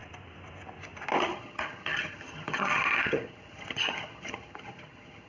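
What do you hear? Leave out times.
Empty hard-plastic dishwash-bar tubs and their lids knocking and clacking as they are handled and set down on a tile floor.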